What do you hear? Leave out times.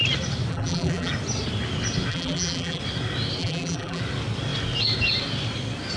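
Birds calling.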